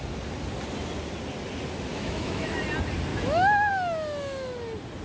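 Ocean waves surging and breaking against rocks, building to their loudest about three and a half seconds in, where a person lets out one long exclamation that falls in pitch.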